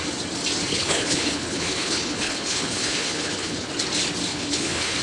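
Water running steadily from a hose and splashing onto a wet concrete floor.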